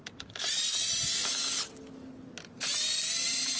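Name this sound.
cordless driver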